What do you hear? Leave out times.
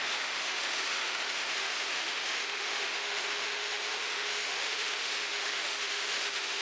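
Steady rush of wind over a camera mounted on a flying radio-controlled scale warbird.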